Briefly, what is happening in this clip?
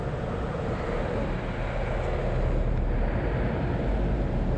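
Pilot boat diesel engines running steadily with a low hum, mixed with churning wake water as the boat manoeuvres alongside.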